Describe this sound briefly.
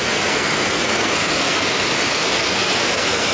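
Mitte Waterfalls' wide cascade roaring: a steady rush of falling water.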